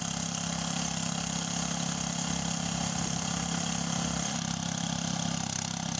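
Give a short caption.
Small engine-driven rice threshing machine running steadily.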